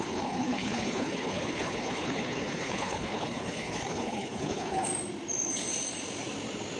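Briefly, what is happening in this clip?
MEMU electric passenger train running past along the platform track: a steady rumble of wheels on rails.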